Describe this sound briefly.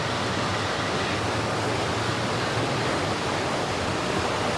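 Fast, flood-swollen creek water rushing and churning around half-submerged vehicles, a steady, unbroken noise.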